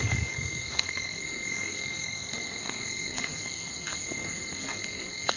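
Steady night chorus of crickets and other insects, several thin high tones held without a break, with a few soft footsteps on a dirt road.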